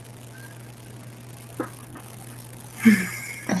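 A lull in a conversation with only a faint, steady low electrical hum. Near the end a woman laughs and starts to speak.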